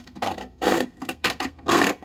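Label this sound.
plastic bottle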